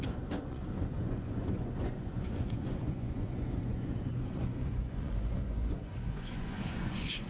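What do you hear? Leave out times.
Road traffic: a steady, heavy low rumble of vehicle engines and road noise, with horns tooting a few times.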